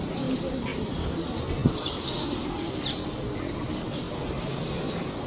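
Background ambience of a large open-sided church hall: steady low background noise with scattered faint bird chirps, and a single thump about two seconds in.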